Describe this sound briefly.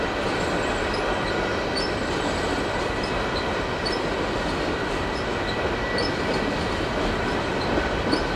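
Empty covered hopper cars of a CPKC grain train rolling past at steady speed, their steel wheels rumbling on the rails with light regular clicking. A thin steady squeal from the wheels runs over the rumble.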